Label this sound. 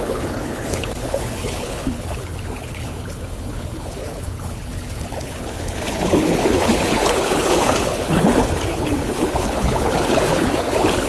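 waves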